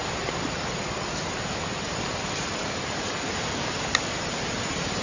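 Steady outdoor background hiss with a faint steady high-pitched tone, broken by a single short, sharp click about four seconds in.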